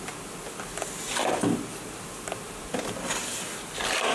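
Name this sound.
coin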